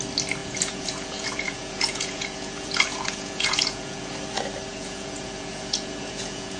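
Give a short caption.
Coconut milk dripping and trickling through a mesh strainer as a hand presses ground coconut pulp, with faint wet squishing and small ticks, over a steady faint hum.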